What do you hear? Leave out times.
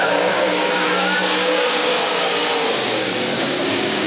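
Pro Stock dirt-track race cars' V8 engines racing around an oval, their pitch rising and falling as they accelerate down the straights and lift into the turns.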